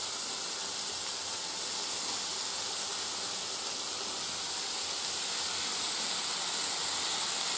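Soffritto frying in a steel pan: a steady sizzle that grows slightly louder near the end.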